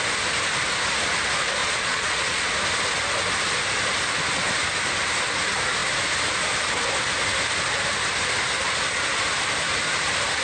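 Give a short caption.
Continuous din of a large flock of broiler chickens in a poultry house, thousands of calls merging into a steady, even wash of sound.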